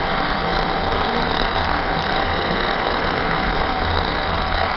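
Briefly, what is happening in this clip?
Wind-driven heavy thunderstorm rain, a dense steady rush of noise loud enough to overload the recording.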